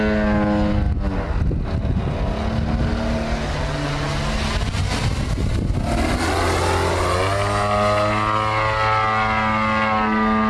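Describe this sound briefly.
DLE 55 single-cylinder two-stroke gasoline engine and propeller of a radio-controlled aerobatic plane in flight, its pitch rising and falling as the throttle is worked.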